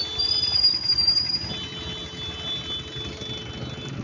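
Isuzu SUV's engine running low as it rolls slowly up a dirt track, with a high thin steady squeal over the first two seconds or so.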